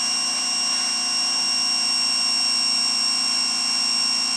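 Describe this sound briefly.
Pressure washer running with a steady high whine.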